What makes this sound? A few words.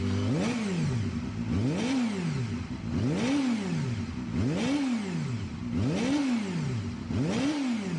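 motorcycle engine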